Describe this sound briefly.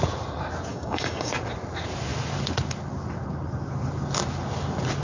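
Footsteps on pavement while the handheld phone rubs against a jacket, with a few sharp clicks and knocks from handling.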